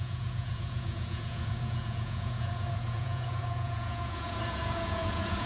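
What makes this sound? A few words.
freight train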